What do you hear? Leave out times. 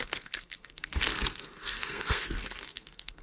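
Clear protective plastic film on a diamond-painting canvas crinkling as the canvas is handled and shifted, an irregular crackle that comes and goes.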